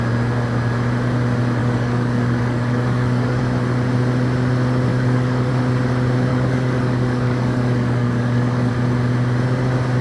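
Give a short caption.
A steady low hum with fainter higher tones over an even hiss, unchanging in pitch and level.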